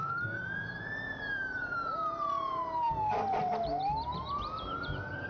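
Fire truck siren wailing, rising over about a second, falling slowly for nearly three seconds, then rising again, over the low rumble of the truck. A brief burst of noise comes about three seconds in.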